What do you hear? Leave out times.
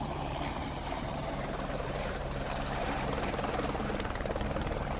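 Helicopter approaching and landing.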